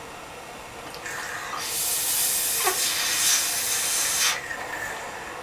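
A vape hit taken on an Immortalizer rebuildable dripping atomizer: a loud breathy hiss of air and vapour that builds over about a second, runs for about three seconds and cuts off suddenly, followed by a softer hiss.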